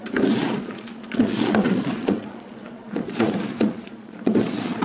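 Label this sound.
food preparation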